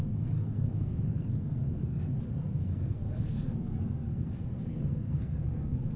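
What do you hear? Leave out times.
Pesa Foxtrot tram running at speed, heard from inside the passenger cabin.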